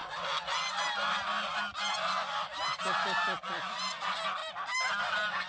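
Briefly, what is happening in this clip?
A flock of domestic geese honking continuously, many calls overlapping.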